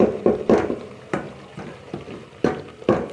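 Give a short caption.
A wooden spoon stirring and mashing onion and garlic in a simmering aluminium pot, knocking and scraping against the pot.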